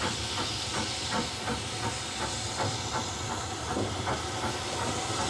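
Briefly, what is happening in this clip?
BR Standard 5 class 4-6-0 steam locomotive No.73082 approaching with its train, steam hissing over a quick regular beat, growing steadily louder as it draws near and passes close by.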